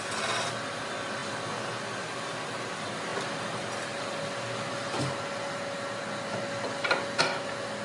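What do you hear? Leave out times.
Metal lathe turning a part with coolant spraying.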